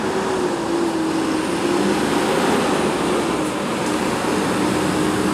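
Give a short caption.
Italian fire trucks' pneumatic two-tone siren horns blaring over truck engine and traffic noise.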